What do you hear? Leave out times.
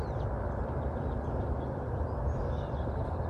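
Outdoor ambience.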